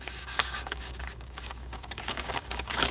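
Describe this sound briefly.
Paper rustling and crinkling as the coffee-dyed pages and paper pieces of a handmade journal are handled and turned, with small ticks and scrapes.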